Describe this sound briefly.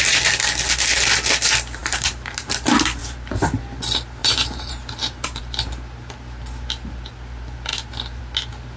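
Small clear plastic parts bag being handled and torn open, crinkling in bursts, with small metal screws clicking against each other and the table.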